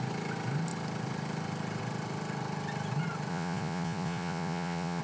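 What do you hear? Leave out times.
Rebuilt Hino FM 8J truck diesel engine running at a steady idle.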